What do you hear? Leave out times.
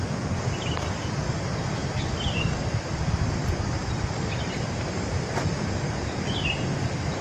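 Steady high-pitched drone of insects.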